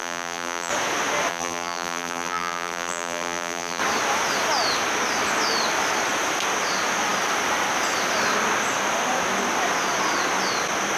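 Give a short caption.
Outdoor ambience: a steady, high-pitched insect drone with frequent short, falling bird chirps over it, above a low wash of background noise.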